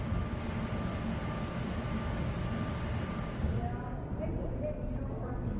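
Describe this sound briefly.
Ferry engine-room machinery running.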